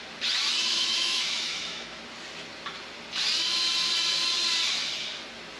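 Cordless drill run twice in bursts of about two seconds, each starting with a rising whine as the motor spins up, then a steady whir, working on the engine.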